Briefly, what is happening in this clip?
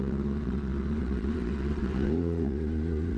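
Kawasaki ZX-10RR inline-four running through a short SC Project titanium exhaust at low road speed.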